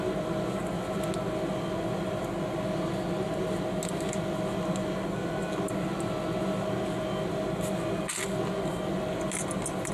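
Small plastic building bricks clicking and snapping as they are pressed together by hand: a few sparse clicks, the loudest about eight seconds in, with a small cluster near the end, over a steady low hum.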